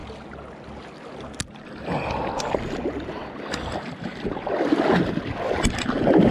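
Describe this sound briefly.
Shallow river water running and splashing over rocks close to the microphone.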